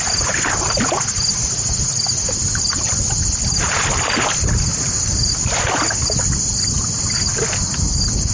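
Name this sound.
water waves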